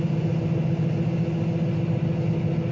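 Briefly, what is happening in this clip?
Combine harvester running steadily, heard from inside the cab, with a constant low hum while its unloading auger empties the grain tank of wheat.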